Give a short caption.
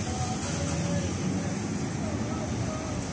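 A pressure washer spraying water on cars, a steady hiss over a low rumble.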